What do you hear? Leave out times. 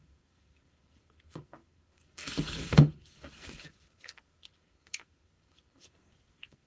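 Hand work on the pump's old steel parts: rapid scratching and scraping with small clinks on the metal, in spurts.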